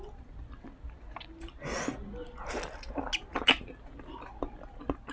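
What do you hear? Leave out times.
Close-miked eating of crispy fried chicken: the piece is torn apart by hand.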